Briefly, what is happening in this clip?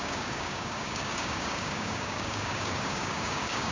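Heavy rain pouring steadily.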